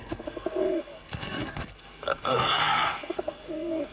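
Pigeons cooing: two short runs of low coos, one early and one near the end, with a brief rushing noise about halfway through.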